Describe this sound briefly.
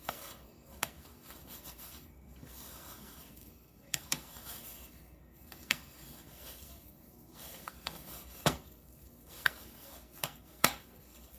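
Metal spoon stirring and folding moist cornbread dressing in a ceramic bowl: a steady soft rubbing and mashing, with sharp clicks now and then as the spoon knocks against the bowl.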